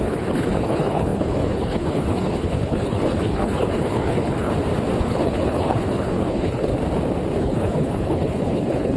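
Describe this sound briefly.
2004 Mini Cooper S being driven at speed on a race track, heard as a steady, loud rush of wind and road noise with no distinct engine note standing out.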